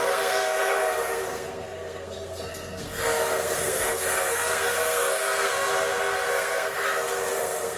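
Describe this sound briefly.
Southern Railway 2-8-0 No. 154's steam whistle blowing several long blasts of a multi-note chord with short breaks between them: the warning sequence for a road crossing. Hissing steam fills the gaps.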